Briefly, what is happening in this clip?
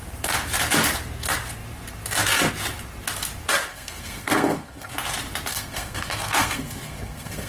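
A knife slicing and tearing through blocks of packing foam, in a series of short, scratchy, crunching strokes at irregular intervals.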